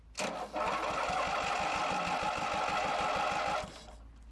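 Replacement electric starter cranking a Briggs & Stratton 17 hp opposed-twin engine, starting suddenly and turning it over with an even, rapid chug of compression strokes for about three and a half seconds before stopping abruptly. The strong cranking shows that the starter swap fixed the weak, overheating starter.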